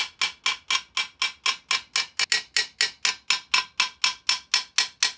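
Hammer taps driving an MGB half-shaft and its new bearing into the rear axle casing, a steady run of about four sharp metallic strikes a second, each with a short ring. The taps have gone very much more metallic, the sign that the bearing is fully seated.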